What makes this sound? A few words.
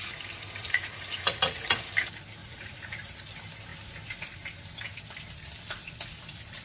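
water tap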